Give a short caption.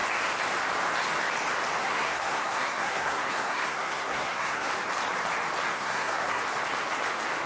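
Audience applauding, a dense steady clapping that starts suddenly and holds on.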